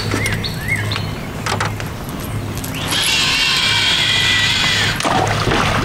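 Fishing reel whirring as line pays out from the spool during a cast, for about two seconds starting about two and a half seconds in, and ending with a click; a few faint clicks before it.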